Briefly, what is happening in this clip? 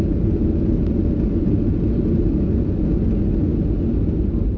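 Cabin noise of a Boeing 737-700 rolling out on the runway after landing: a steady, loud low rumble from its CFM56 jet engines and wheels on the pavement as the jet slows toward the turn-off.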